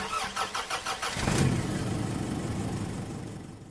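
A car engine being started: the starter cranks in quick even pulses for about a second and a half, then the engine catches and runs. It fades out near the end.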